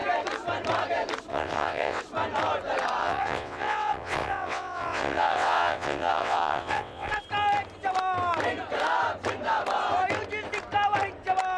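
A crowd of protesters shouting slogans together, with short shouted phrases that fall in pitch and repeat about once a second, over a fast steady beat of sharp strikes.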